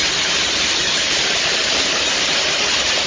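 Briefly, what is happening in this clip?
Steady hissing noise of a metal fabrication workshop.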